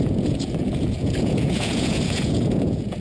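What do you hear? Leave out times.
Mountain bike riding fast over a rough dirt singletrack: a loud, continuous rumble of the tyres and the bike and camera mount rattling, with scattered knocks over bumps.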